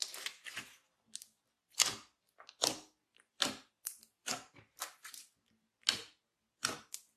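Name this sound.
slime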